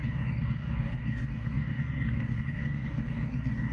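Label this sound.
motorcycle engine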